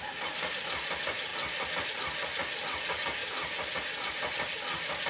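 Mercedes-Benz E300's 2.0-litre M274 four-cylinder engine cranking on the starter for about six seconds without catching, then stopping abruptly. Cylinder one has no compression, its pressure escaping into the crankcase, which marks the cranking cadence.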